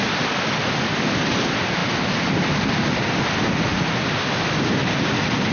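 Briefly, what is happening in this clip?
Strong wind blowing over the microphone and choppy waves washing on the shore: a steady rushing noise with a low rumble that swells and eases.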